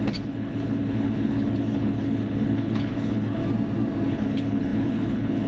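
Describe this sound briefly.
Bobcat E42 mini excavator's diesel engine running steadily under working load, with a few faint clicks and knocks from the machine.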